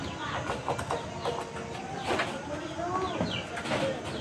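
A few light clicks from handling the motorcycle's throttle grip, with faint bird calls in the background.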